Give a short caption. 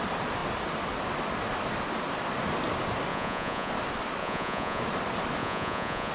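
Steady rush of fast-flowing stream water.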